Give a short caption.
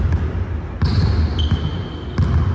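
A basketball dribbled on a hardwood gym floor during one-on-one play: a run of sharp bounces, with short high squeaks from sneakers.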